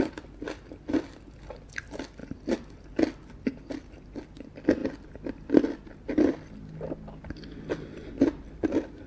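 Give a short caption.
Close-miked chewing and crunching of a breaded fried chicken drumstick coated in cheddar cheese sauce: steady wet chewing clicks.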